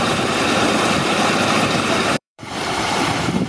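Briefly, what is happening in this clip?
Floodwater rushing steadily over a flooded bank, a loud even wash.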